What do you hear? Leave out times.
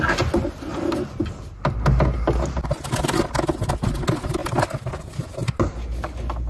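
Irregular clicks and light knocks of hand work with a small Torx screwdriver: screws being undone and handled under a car's glovebox.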